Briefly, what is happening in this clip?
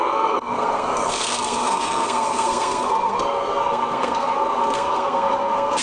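Electric chocolate grinder (stone-wheel mélangeur) motor running steadily.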